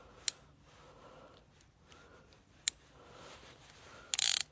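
Sharp metallic clicks from a Ruger Single Six .22 revolver as it is loaded by hand: single clicks about half a second in and near three seconds, as cartridges go into the cylinder and it is turned. Near the end comes a short, quick run of louder clicks.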